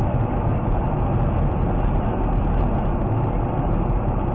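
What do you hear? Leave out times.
Steady low rumble of tyre and engine noise heard inside a car's cabin as it cruises along an expressway.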